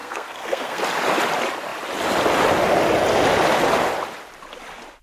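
Ocean surf washing in: a steady rushing wash that swells twice and fades out near the end.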